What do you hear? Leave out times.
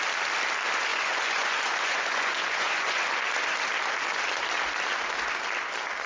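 A few brief, sharp sounds.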